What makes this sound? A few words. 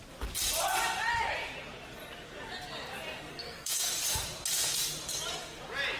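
sword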